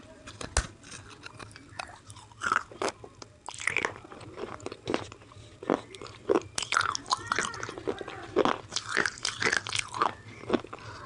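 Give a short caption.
A person biting and chewing dry, brittle clay pieces close to a clip-on microphone. Sharp, irregular crunches and snaps come in clusters, with softer chewing between them.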